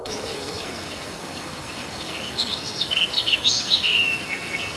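Forest ambience: a steady hiss of outdoor background with birds chirping, a flurry of short chirps in the middle.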